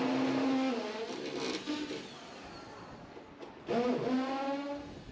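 A motor vehicle's engine running loudly in two stretches: the first lasts the opening couple of seconds, and the second, about three and a half seconds in, rises in pitch like a rev before holding steady.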